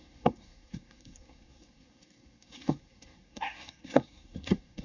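A cleaver chopping into a fresh bamboo shoot on a wooden slab: about six sharp chops, irregularly spaced.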